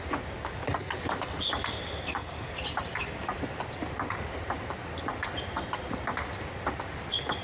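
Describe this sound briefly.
Table tennis rally.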